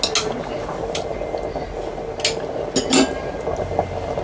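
Metal fork clinking and scraping against a small ceramic bowl as whisked yogurt is scraped out of it: a handful of scattered light clinks, the loudest about three seconds in.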